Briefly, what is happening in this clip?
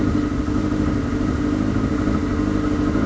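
Motorcycle engine idling steadily in stopped traffic, with the low hum of other idling vehicles around it.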